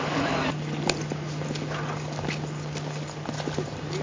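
Footsteps of several people walking in shoes on concrete: irregular sharp scuffs and taps, over a steady low hum.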